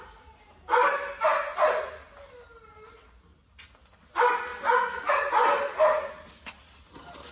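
A dog barking and yipping in short bursts: a few barks at the start, a cluster just after half a second in, and a longer run about four and a half seconds in.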